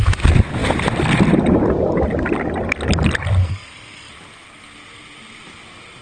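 Rushing water and splashing as a canyoner slides down a waterfall chute into a pool. It is loud for about three and a half seconds and ends with the plunge into the pool, then gives way to the steady sound of flowing water.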